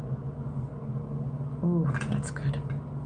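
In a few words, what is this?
voice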